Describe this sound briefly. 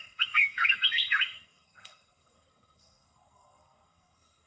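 Olive-winged bulbul singing.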